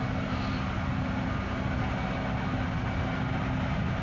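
Boeing 737-800's CFM56-7B turbofan engines at takeoff power during the takeoff roll: a steady low rumble.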